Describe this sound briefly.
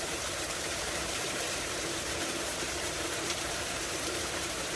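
A tubewell's outlet pipe gushing water into its concrete tank in a steady rush, with the pump machinery's steady low hum underneath.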